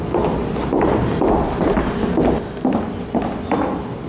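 Footsteps on a wooden stage floor: a person walking away at about two steps a second, eight steps or so, growing slightly fainter.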